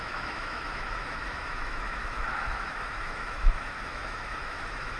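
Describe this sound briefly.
Steady rushing of a shallow, rocky creek, with a few low bumps and buffets on the microphone.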